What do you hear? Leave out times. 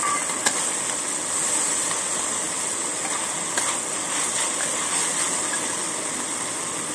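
Minced chicken and string beans sizzling in a hot wok while a metal spatula stirs them, with scattered sharp clinks and scrapes of the spatula on the wok.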